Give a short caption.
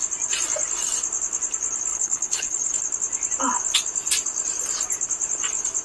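Steady high-pitched chirring of crickets, with scattered soft clicks and smacks of two people eating rice and chicken curry by hand from plates.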